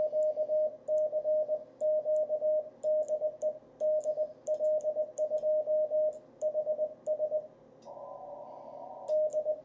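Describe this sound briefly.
Morse code (CW) sidetone from an amateur radio transceiver: a steady beep keyed by hand in dots and dashes on a paddle key, with light clicks from the key's contacts. In the pauses between groups.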